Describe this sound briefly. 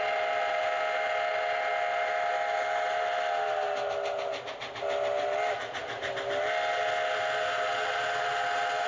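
Steam whistle of an ex-Canadian National 0-6-0 steam locomotive.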